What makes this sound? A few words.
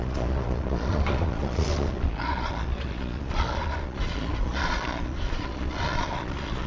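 runner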